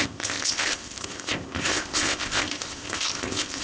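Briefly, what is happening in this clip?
Hands kneading and stretching a large glossy slime: sticky squelching with rapid crackles, clicks and pops as air pockets burst.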